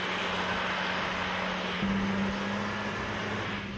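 Truck engine running with a steady hum under a dense rushing noise; the engine note steps up about two seconds in.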